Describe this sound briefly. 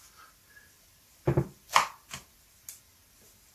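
Irregular clicks and knocks of an INGCO brushless angle grinder's housing being taken apart by hand, with the parts tapping and bumping against a hard surface.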